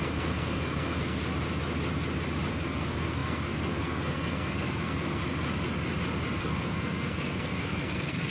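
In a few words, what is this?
diesel locomotive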